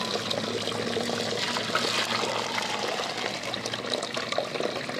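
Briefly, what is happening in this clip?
Water pouring and trickling as a pot of boiled rice is drained.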